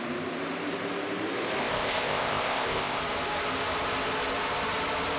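Small-block V8 engine of a 4x4 pulling truck revving up, then going to full throttle about one and a half seconds in and running loud and steady under the load of the pulling sled.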